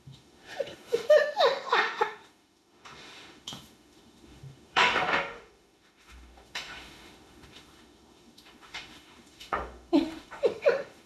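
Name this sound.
eating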